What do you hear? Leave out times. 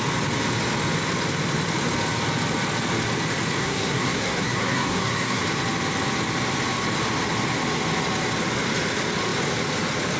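Rice mill machinery running with a steady, loud mechanical drone as it mills sun-dried palay into rice.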